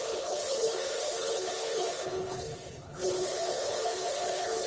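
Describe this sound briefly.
Old steam locomotive's whistle blowing two long blasts, each a steady chord of several tones over a hiss of steam.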